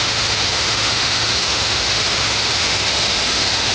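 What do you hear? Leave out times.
Steady rural outdoor ambience: a constant hiss with insects droning at a high pitch, over a faint low hum.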